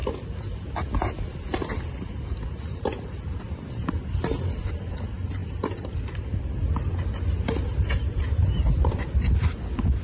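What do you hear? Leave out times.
A tennis rally on a clay court.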